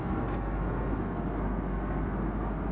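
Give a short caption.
Steady cabin noise of an Airbus A330-300 in cruise: a dense, even rush of airflow and engines, with a few faint light clicks.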